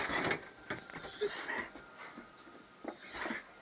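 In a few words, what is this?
dog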